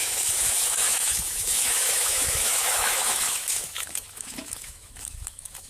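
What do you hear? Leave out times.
Water poured from a metal bucket into a woven bamboo basket of small fish, splashing and draining through the weave onto the ground as the catch is rinsed.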